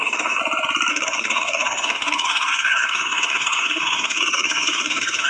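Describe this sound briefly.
VST power tiller's single-cylinder diesel engine running steadily under load as the tiller ploughs wet paddy mud, with a fast even chugging.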